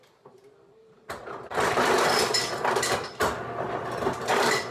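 Refrigerator door dispenser running into a glass, starting about a second in, with a brief break about halfway and stopping at the end.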